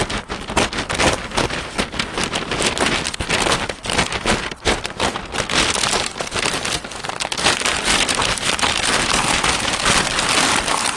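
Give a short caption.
Brown masking paper and blue masking tape being handled, crumpled and peeled away from a car's window openings: continuous paper crinkling and rustling.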